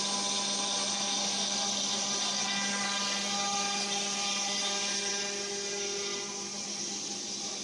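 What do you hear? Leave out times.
CNC router's electric spindle whining steadily as its bit carves a panel pattern into a wooden board.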